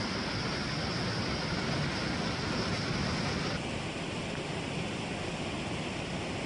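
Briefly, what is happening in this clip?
Steady rush of a mountain stream and small waterfall pouring over rocks. Its tone changes abruptly several times as the recording cuts between spots.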